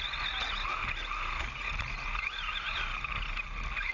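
Electric motors of several 1/10-scale RC short course trucks whining as they race, several pitches overlapping and gliding up and down as the trucks accelerate and brake.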